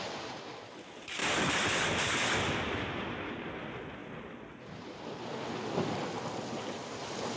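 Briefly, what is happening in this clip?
Heavy rain pouring steadily.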